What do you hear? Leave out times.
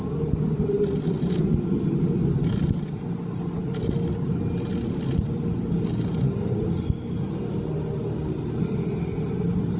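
Wave Breaker's Intamin launched coaster train rumbling along its steel track over the lake, with several sharp clacks along the way.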